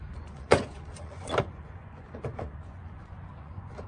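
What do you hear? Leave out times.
Hand tools clinking and knocking on metal as the riding mower's drivetrain is adjusted: about ten irregular sharp clicks, a few of them ringing briefly, over a low steady hum.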